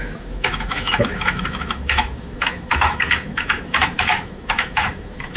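Computer keyboard keys being typed in irregular, faint keystrokes while a drive name is entered.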